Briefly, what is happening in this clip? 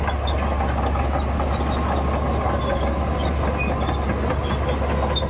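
Bulldozer's diesel engine running under load with the clank and squeal of its steel crawler tracks.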